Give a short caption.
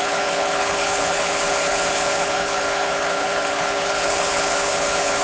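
Pressure washer running steadily, its motor humming under the hiss of the water jet as it sprays the motorcycle to test the water repellency of a freshly applied coating.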